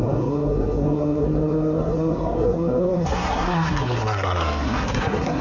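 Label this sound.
motorcycle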